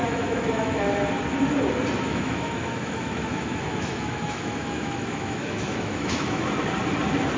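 CC 203 diesel-electric locomotive moving slowly alongside the platform under its own power: a steady engine drone with a few held tones that ease off after a couple of seconds, and several sharp clicks scattered throughout.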